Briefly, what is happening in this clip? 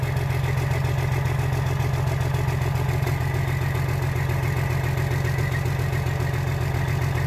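Detroit Diesel Series 60 12.7-litre inline-six turbo diesel idling steadily on a test stand, with a low, even hum.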